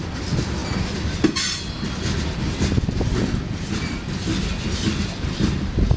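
BNSF coal train's hopper cars rolling past: a steady rumble of wheels on rail with irregular clickety-clack over the rail joints, and a brief high hiss about a second in.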